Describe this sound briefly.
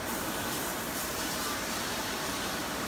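Steady factory-floor machinery noise, a constant rushing hum that changes abruptly at a few points where the shots are cut.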